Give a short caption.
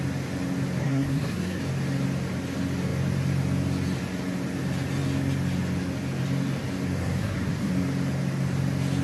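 Twin piston engines and propellers of a Cessna 404 Titan (turbocharged, geared Continental flat-sixes) droning steadily, heard inside the cabin in flight. The low hum does not change in pitch.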